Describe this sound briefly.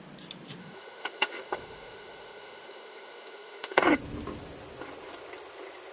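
Scattered clicks and light knocks from hands handling a heat-shrink-covered coax cable on a workbench.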